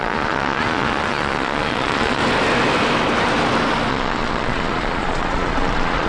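Steady outdoor background noise, an even wash of sound with no distinct events.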